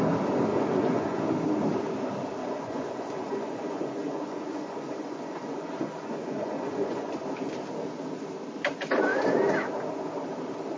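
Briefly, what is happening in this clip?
Cabin sound of an automatic car pulling away, driving slowly and coming to a stop.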